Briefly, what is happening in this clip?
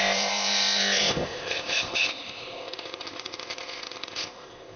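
KTM 50 mini dirt bike's two-stroke single-cylinder engine revving as it is ridden around.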